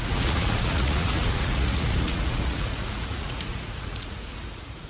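Rain falling with scattered drop clicks, under a low rumble of thunder that swells in at the start and fades away over the next few seconds.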